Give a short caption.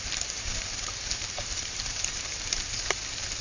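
Steady low hum and hiss of a trail camera's microphone with a few faint scattered crackles and ticks.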